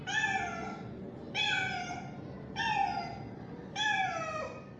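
Young male street cat meowing loudly, four calls spaced a little over a second apart, each one dropping in pitch at the end.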